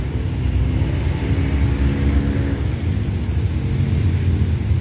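Steady low engine rumble, with a faint held hum for a second or so in the middle.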